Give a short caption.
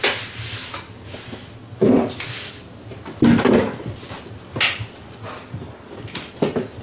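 A cat leaping and pouncing at a toy on a wooden floor: irregular thumps and scuffles of paws landing and skidding, a few of them sharp and loud.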